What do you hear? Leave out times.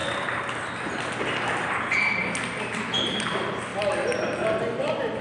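Table tennis rally: the ball clicks off the paddles and bounces on the table again and again at an irregular pace, with short high pings between the sharper knocks. Voices carry in the background.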